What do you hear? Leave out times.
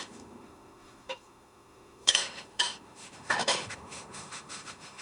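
A few faint clinks and knocks as melted butter is poured over stacked yufka pastry sheets.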